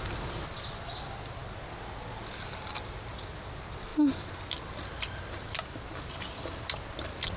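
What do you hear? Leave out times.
Insects trilling steadily in a high, rapidly pulsing chorus.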